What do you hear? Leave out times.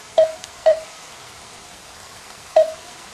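Garmin Dezl 760 LMT sat-nav's touch tones.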